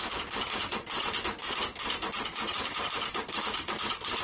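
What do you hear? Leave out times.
1972 Royal Mercury ultraportable manual typewriter, built by Silver-Seiko, being typed on: a fast, steady clatter of type bars striking the platen, broken by a few short pauses.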